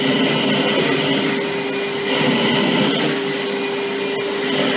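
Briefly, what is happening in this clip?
Vacuum cleaner running steadily with a constant whine while its brush nozzle is drawn over a cat's fur. The rushing air swells briefly a few times.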